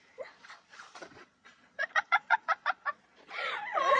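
A girl's quick burst of laughter, about seven short high notes in under a second, about halfway through. Near the end a louder, pitch-sliding vocal squeal follows.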